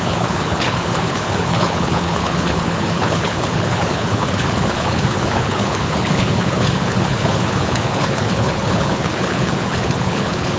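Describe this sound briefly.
Soft, steady rain ambience: a recorded gentle-rain background track.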